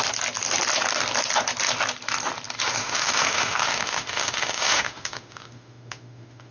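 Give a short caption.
Foil crisp packet crinkling as it is handled and a hand reaches in for crisps.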